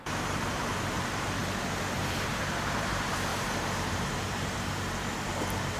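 A loud, steady rushing noise with a low hum beneath it. It starts suddenly about a third of half a second in and holds without change.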